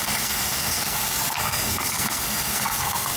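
Handling noise at a lectern microphone: a handful of scattered short clicks and rustles over a steady room hiss.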